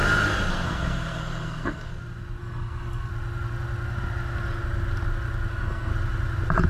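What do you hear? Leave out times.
Can-Am Commander side-by-side's V-twin engine running under way.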